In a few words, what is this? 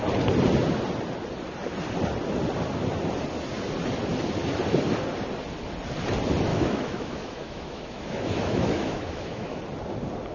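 ambient noise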